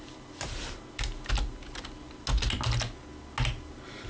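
Typing on a computer keyboard: a handful of separate keystrokes, with a quick cluster about two and a half seconds in, while a file name is edited.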